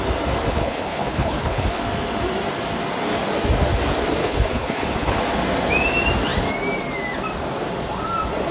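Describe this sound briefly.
Canister vacuum cleaner running steadily on a rug, a constant rushing noise with a thin steady hum from the motor.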